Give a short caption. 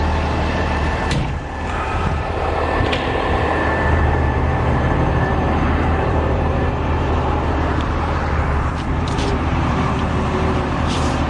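Medium-duty tow truck's engine running steadily.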